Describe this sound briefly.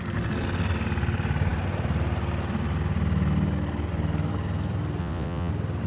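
New Tohatsu 6 HP outboard motor running as the small boat it drives pulls away under power.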